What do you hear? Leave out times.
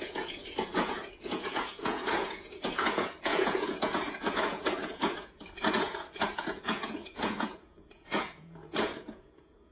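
Glass marbles rolling and clacking down a wooden HABA zigzag marble slope.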